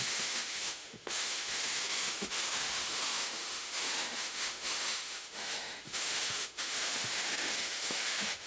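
Rustling and rubbing noise in irregular waves, with a few sharp clicks: a fabric bed comforter being disturbed close to the phone microphone while the camera is moved.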